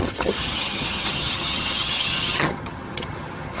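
A steady, high hiss with a fine mechanical buzz under it, lasting about two seconds and stopping abruptly.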